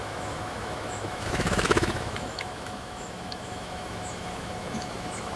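A brief, rapid whirr of bird wings close to the microphone about one and a half seconds in, the loudest sound here, over a faint steady outdoor hiss. Scattered faint, very short high chip notes of small birds and a few light ticks follow.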